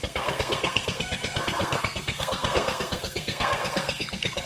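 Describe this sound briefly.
A small engine running steadily at low revs, with a fast, even putter that stays unchanged throughout.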